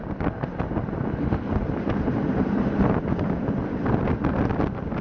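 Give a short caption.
Tram running on its rails, heard from inside the car: a steady low rumble and drone with frequent short clicks and rattles.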